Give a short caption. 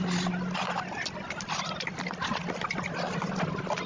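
Close-up mouth sounds of eating curry, chicken and rice by hand: a dense run of wet chewing clicks and lip smacks, with squelches from fingers mixing rice and curry.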